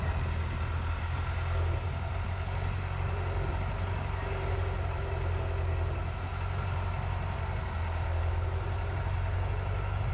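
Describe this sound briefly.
Long-tail boat's engine running loud and steady, with a deep low drone, as the boat cruises and its wake churns the water.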